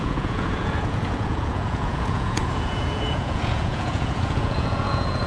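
Street traffic with motorbikes and scooters running past: a steady low rumble, with one sharp click about two seconds in.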